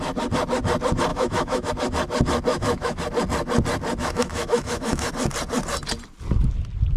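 Hand saw cutting through deadwood in fast, even strokes, stopping abruptly about six seconds in. A low rumble follows near the end.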